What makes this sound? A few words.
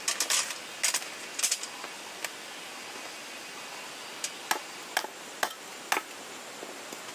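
rain, wood chopping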